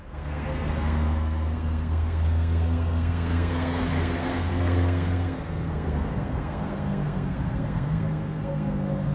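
Road traffic close by: a motor vehicle's engine running with a steady low hum that comes in about half a second in, and traffic noise that swells around three and a half to four and a half seconds in.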